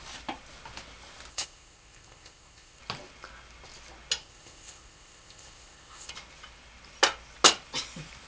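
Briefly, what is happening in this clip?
Metal bar clamps clinking and clanking as they are handled at a wall rack of clamps: scattered sharp knocks.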